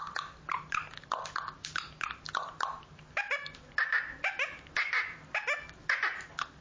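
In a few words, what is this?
parakeet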